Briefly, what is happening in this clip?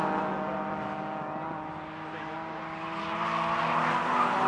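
Cars lapping a race circuit, heard from trackside: several engines at once, overlapping, their pitch rising and falling as they rev and pass.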